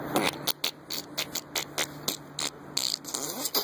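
A man making a string of short, irregular spluttering and clicking mouth noises, imitating the squirting sound of a dog with diarrhoea in its cage.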